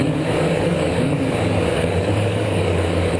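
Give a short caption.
Kenne Bell–supercharged 5.4-litre V8 of a Ford F-150 Lightning running at a steady speed on a chassis dyno, with no rise in revs.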